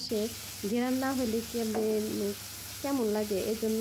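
Chopped onions frying in hot oil in a wok, a steady sizzle, with a woman's voice talking over it from about a second in and again near the end.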